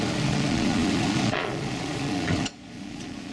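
A couple of short clicks and knocks from the steel parts of a desktop computer case being handled, over a steady background hum and hiss that drops away suddenly a little under two and a half seconds in.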